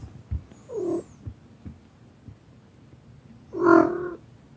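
Cat meowing twice: a short, faint call about a second in, then a longer, louder meow near the end.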